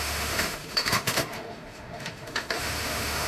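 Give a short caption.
Juki industrial buttonhole machine stitching a buttonhole with a steady, smooth hum.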